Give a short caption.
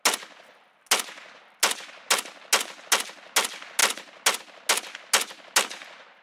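CZ 805 Bren pistol firing .223 rounds in semi-auto, about twenty shots, each with a short echoing tail.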